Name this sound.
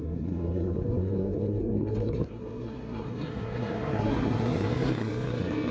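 car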